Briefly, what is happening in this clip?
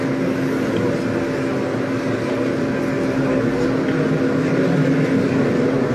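Steady hum of running woodworking machinery, with two tones held throughout.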